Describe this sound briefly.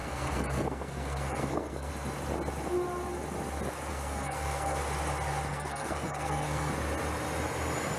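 Translink NI Railways diesel multiple unit pulling slowly away from the platform close by: a steady low diesel engine drone and rail rumble.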